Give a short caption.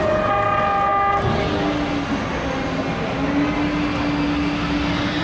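Approaching HXD1C electric locomotive train.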